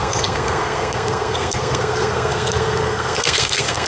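Steady buzzing of an insect, with a few short bird chirps. A single sharp click comes just under two seconds in, and a burst of clicking and rustling near the end.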